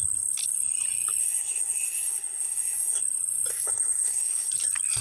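Insects chirring steadily in a high, shrill pitch, with a fainter lower buzz joining in for a few seconds. A soft low thump comes just after the start, and a few handling knocks come near the end.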